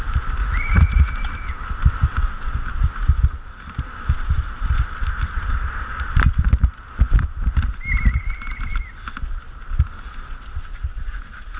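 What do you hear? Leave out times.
Downhill mountain bike rattling and knocking over roots and bumps on a dirt forest trail, heard from a helmet-mounted camera, with rushing wind on the microphone. Three short high squeals cut through.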